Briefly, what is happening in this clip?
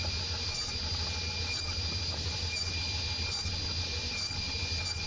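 Table saw running, its blade giving a steady high whine over a low hum, as small pieces of MDF are crosscut on a sled.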